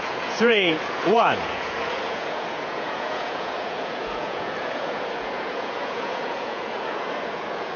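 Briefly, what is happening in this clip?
Badminton play in a large indoor hall.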